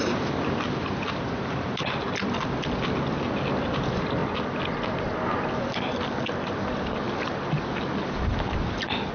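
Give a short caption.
Close-miked eating of noodles.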